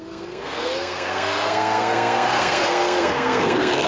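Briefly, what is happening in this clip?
Supercharged Mercedes E63 AMG's M156 6.2-litre V8 under hard acceleration. The revs climb and drop sharply several times over as it works through the gears.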